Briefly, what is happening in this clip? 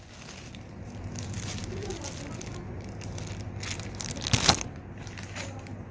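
Plastic packaging and bubble wrap rustling and crinkling as antenna parts, a coiled coaxial cable and a bag of metal mounting hardware are handled.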